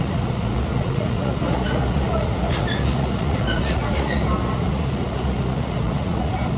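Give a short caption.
JR Tokaido Line electric train running at speed, heard from inside the car.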